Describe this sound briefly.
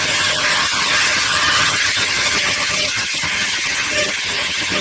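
Electric motor whining as it spins a robot mower's trimmer head, with a steady hiss from the head cutting through weeds and grass; the whine shifts in pitch now and then as the load changes.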